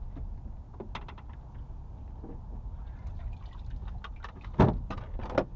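Lake water slapping against a boat hull, with a few sharp knocks and splashy clatters. The loudest two come about four and a half seconds in and again just before six.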